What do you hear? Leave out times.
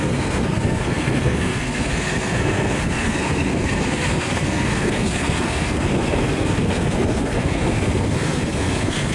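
Steady road and wind noise from a vehicle travelling at highway speed, with wind rushing over the microphone.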